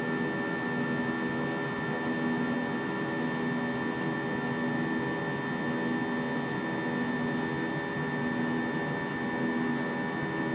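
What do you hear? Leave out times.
Airbus A320 in flight, heard inside the cabin: the steady drone of the jet engines and airflow.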